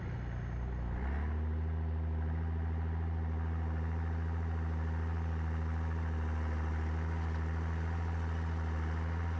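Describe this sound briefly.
Tractor's Perkins diesel engine running steadily under load while pulling a plough.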